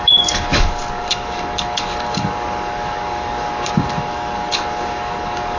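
Handling noise while working in a sheet-metal furnace cabinet: a short ringing click, then a knock about a second in, then a few scattered sharp clicks, all over a steady hum.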